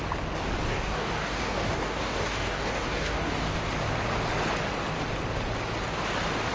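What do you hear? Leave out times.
Breaking surf and churning wake washing, swelling louder several times, with wind on the microphone. Under it is a low, steady rumble from the motor yacht's engines.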